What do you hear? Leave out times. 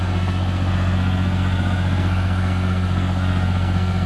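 John Deere utility tractor's diesel engine running at a steady, even speed as the tractor drives.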